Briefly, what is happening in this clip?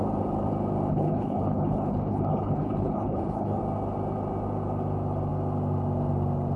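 Car engine running steadily under way, heard from inside the cabin with road noise.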